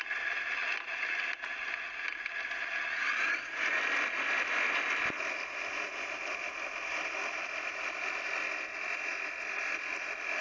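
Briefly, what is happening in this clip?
Ultralight aircraft engine and propeller running at high power through the takeoff roll and climb, mixed with steady wind noise.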